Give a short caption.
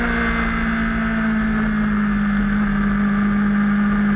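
Open-class superbike engine at race pace, heard from a camera mounted on the bike over steady wind noise.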